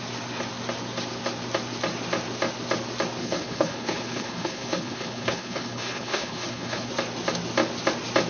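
French-polishing pad rubbed in quick, even strokes over the sewing machine's shellacked bed, a soft swish about three times a second starting about half a second in. The pad carries a little oil so the cloth glides on the still-tacky shellac.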